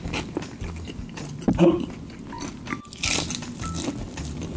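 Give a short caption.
Close-miked eating sounds: biting into and chewing crispy fried chicken and a chicken burger, with crunches of the coating.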